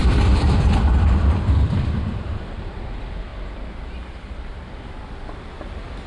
people and dogs, traffic and a passing by tram
soundmap nrw - social ambiences and topographic field recordings